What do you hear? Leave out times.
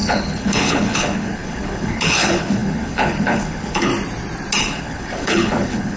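Metal spoon scraping and clinking against a pan as oil is spread over a cooking chapati.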